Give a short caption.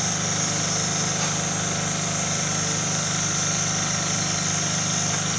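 A steady engine-like idling hum under a steady high hiss.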